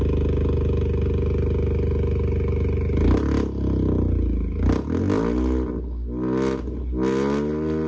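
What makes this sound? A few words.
car exhaust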